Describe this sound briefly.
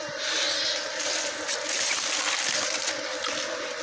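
Honeybees buzzing steadily at a nest in a hollow tree trunk while wax honeycomb is broken and pulled out by hand.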